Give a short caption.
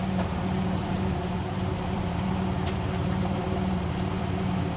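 1999 Pontiac Firebird's 3.8-litre V6 revving in neutral through a stock 2000 Trans Am WS6 muffler, with a raspy exhaust note.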